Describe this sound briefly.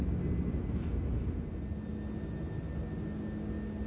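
Airbus A330 airliner cabin noise.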